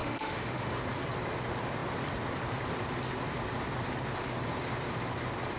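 A diesel engine idling steadily, with two sharp metallic clinks in the first half-second as lifting chains are handled on concrete sleepers.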